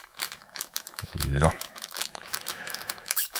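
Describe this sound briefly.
Clear plastic packaging bag crinkling and rustling in the hands as a small toy accessory is taken out, in many small crackles.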